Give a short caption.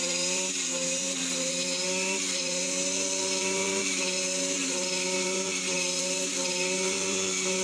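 Petrol brush cutter engine running steadily while cutting grass, its pitch sagging briefly a couple of times.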